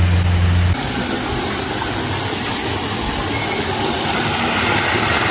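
Steady, even rushing hiss of a forest stream running under a footbridge. A low steady hum is heard for the first second and then cuts off.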